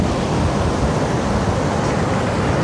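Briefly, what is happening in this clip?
Steady rush of a small waterfall, water spilling over rock ledges into a shallow pool.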